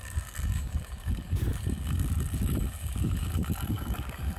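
Wind buffeting the microphone: an uneven low rumble that swells and fades.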